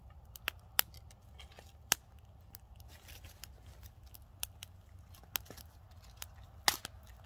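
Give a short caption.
Small campfire of dry twigs burning, crackling with scattered, irregular sharp pops and snaps.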